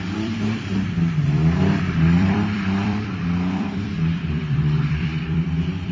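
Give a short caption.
A car's engine revving hard during street skids on a wet road, its pitch swinging up and down again and again with the throttle, over a steady hiss.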